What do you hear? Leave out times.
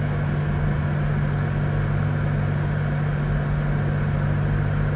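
Desktop PC cooled by a Corsair H55 all-in-one liquid CPU cooler, running under a CPU stress test and heard through the closed case. Its fans and pump make a steady whirring hum with a low buzz. The CPU fan is spun up to about 1580 RPM under the load.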